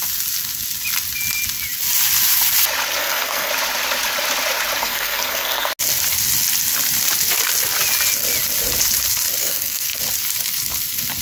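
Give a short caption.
Chopped vegetables sizzling in a frying pan over a wood fire: a steady hiss, with a spatula clicking and scraping against the pan now and then as they are stirred.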